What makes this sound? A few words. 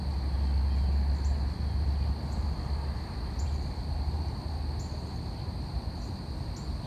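insects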